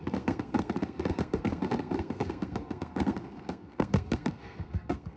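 Fireworks display: a rapid, dense barrage of bangs and crackles from bursting aerial shells, thinning to a few separate bangs near the end.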